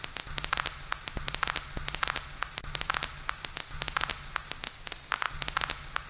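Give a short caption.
Dense crackling static over a low hum.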